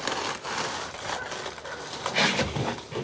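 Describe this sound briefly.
Irregular crinkling and rustling of aluminium foil tape and foil-faced bubble insulation as the tape is handled and pressed down along a seam, with sharp little crackles and louder swells.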